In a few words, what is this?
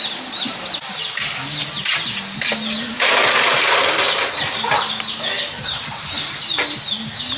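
pouring water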